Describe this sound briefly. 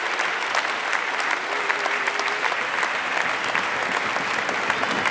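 Audience applauding: dense, steady clapping that goes on without a break.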